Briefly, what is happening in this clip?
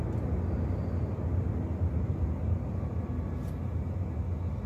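Tata Bolt hatchback's engine and road noise heard from inside the cabin, a steady low rumble that gradually fades as the car slows in traffic.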